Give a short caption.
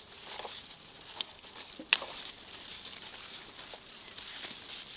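Insects buzzing steadily.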